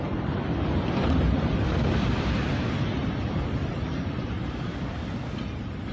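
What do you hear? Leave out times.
Dynamite demolition of buildings.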